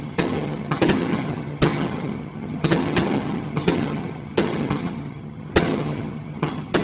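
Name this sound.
fireworks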